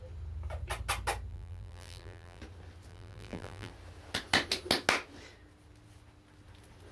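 Akita puppies moving about on the floor, with two short runs of quick sharp clicks, about five each, a few seconds apart.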